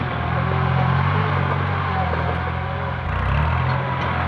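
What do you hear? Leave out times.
Kubota compact tractor's diesel engine working under load as its front blade pushes and grades soil.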